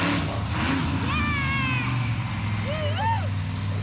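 Monster truck engine running with a steady low drone while the truck drives over and down off a row of crushed cars. Rising and falling high-pitched sounds lie over it.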